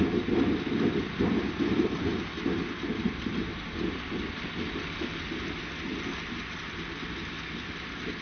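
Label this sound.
beet loader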